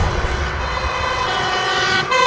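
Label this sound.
siren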